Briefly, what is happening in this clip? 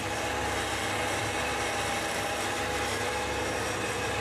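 Wood lathe running with a steady hum while a hand-held turning chisel cuts and scrapes the spinning wooden table leg, the cutting noise swelling and easing in stretches.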